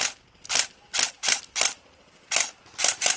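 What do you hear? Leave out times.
Airsoft rifles firing: a few rapid full-auto bursts early on.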